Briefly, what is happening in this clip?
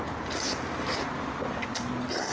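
A person loudly slurping thick knife-cut noodles (kalguksu) from a bowl of clam broth, in a series of short slurps.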